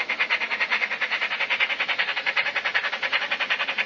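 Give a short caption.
Steam-locomotive chuffing from a Bachmann Double Fairlie model's DCC sound decoder.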